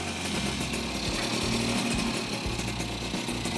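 Freshly overhauled Yamaha RS100's single-cylinder two-stroke engine running steadily after being started, sounding healthy.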